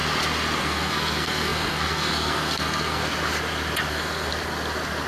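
Steady wind and water noise around a canoe as it rocks through the waves of a passing motorboat's wake, with a low, even hum underneath and a couple of faint ticks.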